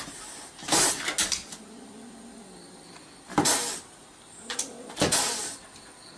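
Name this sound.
cat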